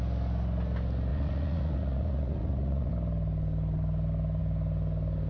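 A 4x4 recovery vehicle's engine running steadily under load as it tows a stuck pickup out of soft sand on a tow strap. The engine note shifts slightly about three seconds in.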